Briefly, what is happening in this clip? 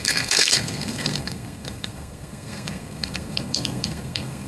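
Close handling noise.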